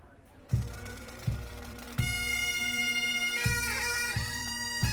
Mons, Belgium - K8strax race - Pipe players
The k8strax race manager made a big surprise, he invited some pipe players. The band is Celtic Passion Pipe Band. What a strange thing to see these traditional players, between thousand of young scouts !
21 October 2017, 17:40